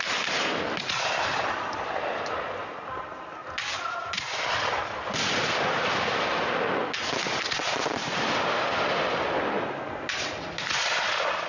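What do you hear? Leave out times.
Aerial firework shells bursting in a professional display.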